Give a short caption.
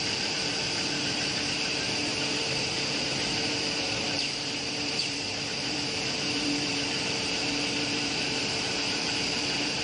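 A 2000 mm cast stretch film production line running: a steady machine hum and hiss with a couple of steady tones.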